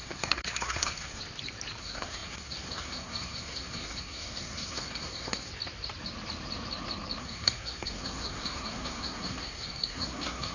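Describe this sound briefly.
Forest ambience led by an insect chirping in a fast, even, high-pitched pulse.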